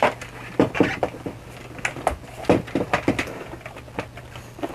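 Rummaging among small items on a desk: irregular light clicks and knocks, the sharpest near the start, over a faint steady low hum.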